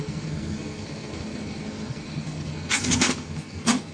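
Steady low hum of factory machinery. About two and a half seconds in comes a short burst of clattering, then a single sharp knock about a second later.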